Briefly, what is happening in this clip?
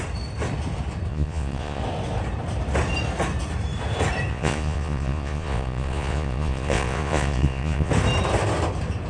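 Freight train of loaded cement hopper wagons rolling past: a steady rumble of steel wheels on rail with repeated clacks as the wheelsets cross rail joints, and brief high wheel squeals.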